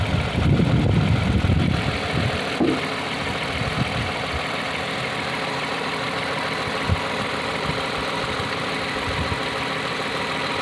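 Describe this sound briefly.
Toyota Highlander V6 engine idling steadily under the hood, heard up close in the engine bay while a mechanic listens for the customer's reported noise.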